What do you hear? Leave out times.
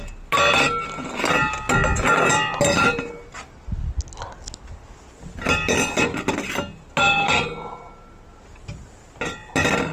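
Stainless steel feeding bowl clattering and ringing as a rabbit knocks it about, in three bouts of rapid metallic clinks with short pauses between.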